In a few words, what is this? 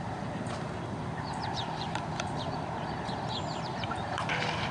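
baseball bat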